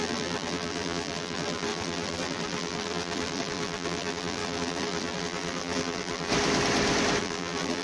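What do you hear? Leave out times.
Schiffli embroidery machine running in production, its long row of needles stitching fast: a loud, steady mechanical clatter over a constant hum.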